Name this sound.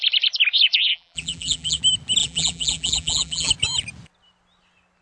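bird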